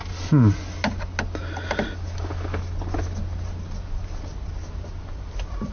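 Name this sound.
screwdriver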